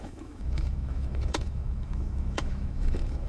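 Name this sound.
clicks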